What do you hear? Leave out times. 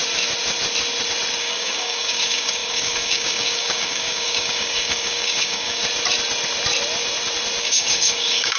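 Straw broom sweeping small hard debris across a concrete floor, a soft steady brushing.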